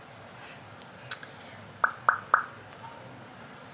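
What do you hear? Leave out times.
Short, high yelps from an animal.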